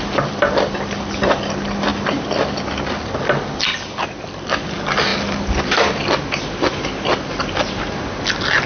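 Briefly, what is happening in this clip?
A person chewing a mouthful of food close to the microphone, with frequent irregular short clicks and smacks over a steady low hum.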